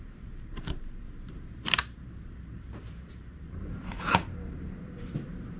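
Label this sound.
rubber stamp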